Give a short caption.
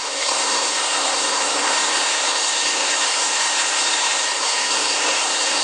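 Cordless Bosch impact driver spinning a small abrasive wheel against the rusty steel slide rails of a Makita miter saw, scouring off corrosion.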